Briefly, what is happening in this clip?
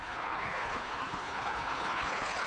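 Boeing 767's twin jet engines running at taxi power, a steady roar.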